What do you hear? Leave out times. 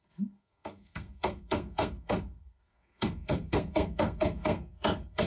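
Hammer driving nails into the wooden frame of a bamboo-slat wall.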